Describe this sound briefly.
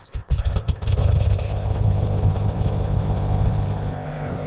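Propeller engine of a high-wing single-engine light aircraft starting up: a few faint clicks and a quick run of ticks.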